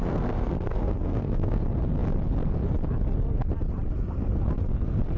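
Wind buffeting the microphone over the steady running of a Kubota DC70 rice combine harvester working the field.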